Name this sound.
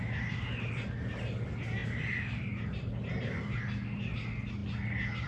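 birds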